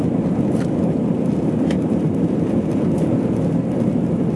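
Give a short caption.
Steady, deep cabin noise inside an Airbus A320-232 at takeoff thrust, its IAE V2500 engines running hard through the takeoff roll, liftoff and initial climb.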